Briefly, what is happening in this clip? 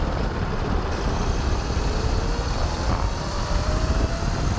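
Electric racing kart at speed: loud wind and tyre rumble on the track, with a faint whine from the electric drive that rises in pitch several times as the kart accelerates out of corners.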